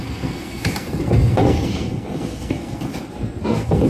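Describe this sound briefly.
Handling noise of wires and plastic parts.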